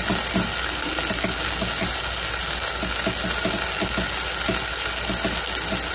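Oil and rendered beef fat sizzling steadily in the hot pot of a Ninja slow cooker under a freshly seared bottom round roast, with frequent small crackling pops.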